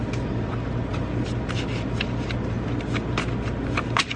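A steady low mechanical hum runs underneath, with scattered light clicks and taps. Near the end these grow busier, with one sharper click, as paper cards are handled.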